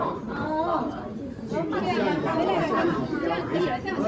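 Speech only: several people talking, their voices overlapping in chatter.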